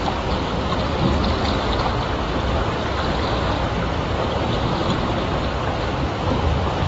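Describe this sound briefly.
Sea surf washing steadily, a continuous wash of water with small fizzing crackles and splashes through it.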